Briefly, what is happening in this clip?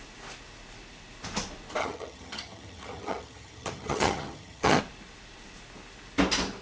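Thick, spicy sausage stew boiling hard in a pot.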